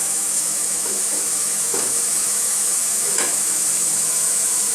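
Cooked taro leaves and taro sizzling in a frying pan with a steady hiss, while a spatula stirs the mix and scrapes the pan a couple of times.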